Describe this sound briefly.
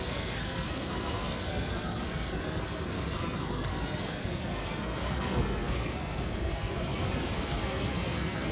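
Steady rushing of a swollen, muddy flood river, mixed with the low rumble of a car driving slowly over a rough, rocky road.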